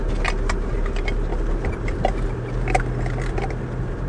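Land Rover driving, heard from inside the cab: a steady low engine and road drone, with a few light clicks and rattles.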